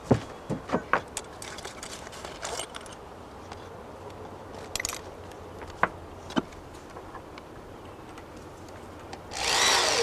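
Scattered light knocks and clinks as cedar wall panels and a wooden top plate are handled and set in place. Near the end a power drill starts up briefly, driving a screw into the top plate.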